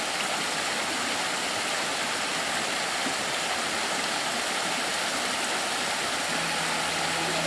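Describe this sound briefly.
Forest stream rushing over rocks below a small waterfall: a steady, even rush of water.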